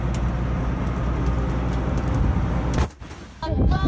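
John Deere S690 combine harvester's diesel engine running, a steady low rumble. It ends about three seconds in with a sharp click.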